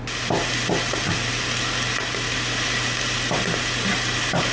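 Ground beef sizzling in sesame oil in an Instant Pot's stainless steel inner pot on the sauté setting. The steady sizzle begins suddenly about a third of a second in, with a handful of light knocks and taps as the beef is stirred.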